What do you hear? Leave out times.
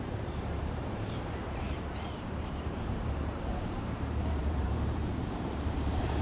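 Wind buffeting the microphone outdoors.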